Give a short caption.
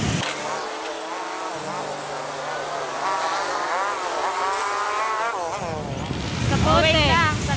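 Motorcycle ride in city traffic: the engine and road noise buried under heavy wind rush on the microphone.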